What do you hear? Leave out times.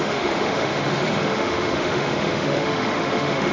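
Combine harvester's diesel engine running steadily, a continuous mechanical drone.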